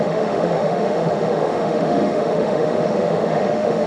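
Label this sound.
workshop handling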